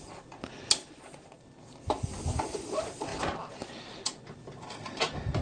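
Handling noise from a computer power supply unit being moved into place behind a PC case and its cable plugged in: a few separate sharp clicks and knocks with soft rustling between them.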